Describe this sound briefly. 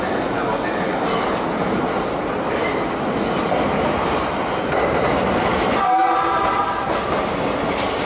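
E231 series electric train rolling into a station platform, with wheels running over rail joints and points.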